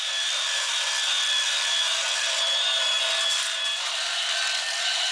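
Battery-powered toy train engines whirring steadily, their small electric motors and plastic gears running.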